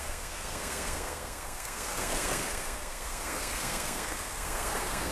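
Wind buffeting the microphone in a steady low rumble, over the continuous wash of small waves on the shore.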